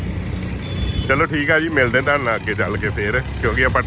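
Steady low running of a ridden two-wheeler's engine, with road noise. A voice talks over it from about a second in.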